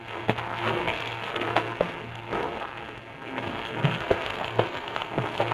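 Water splashing as a child swims, arms and legs beating the surface in quick irregular splashes over a steady rush of water, starting abruptly a moment in.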